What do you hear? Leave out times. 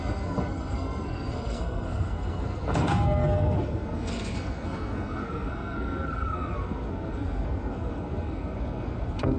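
Electric commuter train pulling away and running on the track, heard from the driver's cab: a steady low rumble with scattered clicks of wheels over rail joints and points.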